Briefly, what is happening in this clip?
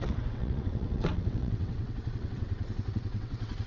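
Kawasaki dirt bike engine running as the bike is ridden.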